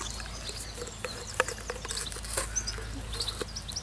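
Miniature Shetland pony biting and chewing a frozen ice lolly: faint, irregular crunches. A bird chirps faintly in the background.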